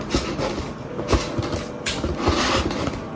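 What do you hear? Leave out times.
A cardboard keyboard box being handled on a wooden tabletop: scattered knocks and taps as it is set down and moved, with cardboard scraping and rustling.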